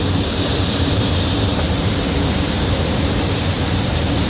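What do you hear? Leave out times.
Steady rush of churning water from a ferry's wake behind the stern, with a low, even hum of the ship's engines underneath.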